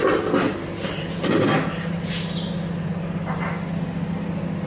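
A few knocks and clatters of a metal spatula and a stainless steel roti container as a cooked paratha is put in. The loudest comes about one and a half seconds in. A steady low hum starts then and carries on.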